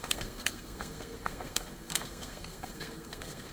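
Footsteps and handling noise from someone walking on brick paving while holding a camera: irregular sharp clicks and taps, about two or three a second, over a low rumble.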